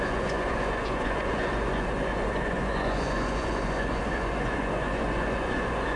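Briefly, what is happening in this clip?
Soviet-built 'Ludmilla' diesel locomotive running as it moves slowly through the yard: a steady engine drone with a constant whine over it, and a few faint clicks from the wheels.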